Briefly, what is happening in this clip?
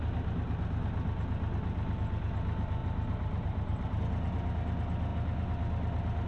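Farm tractor's diesel engine running steadily while it tows a loaded trailer-spreader, with an even low drone.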